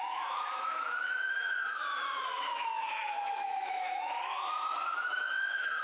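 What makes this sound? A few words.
siren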